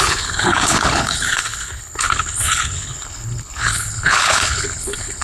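Dry leaves and forest litter rustling and crunching in several irregular bursts as a bamboo tube trap is handled and pulled at a land crab burrow. The loudest burst comes about four seconds in.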